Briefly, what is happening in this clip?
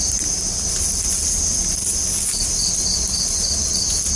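Crickets chirping steadily and faintly in a continuous high trill.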